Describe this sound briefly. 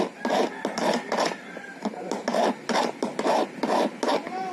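Hand file rasping across a metal key blank in steady back-and-forth strokes, with a few brief pauses: a new key being cut by hand.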